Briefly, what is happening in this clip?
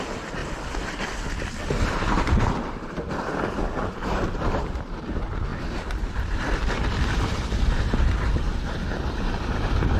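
Mountain bike riding down a snowy dirt singletrack: steady tyre and bike rattle over the rough ground, mixed with wind buffeting the microphone.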